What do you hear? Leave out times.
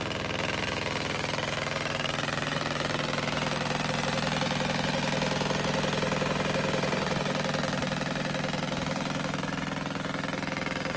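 Caterpillar D8 bulldozer's pony motor, the small starting engine, running steadily with a rattly, knocking beat.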